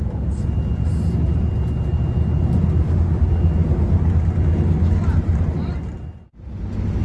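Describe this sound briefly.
Heard from inside the cab, a Volvo multi-axle coach's engine runs steadily.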